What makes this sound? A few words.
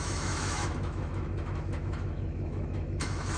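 motor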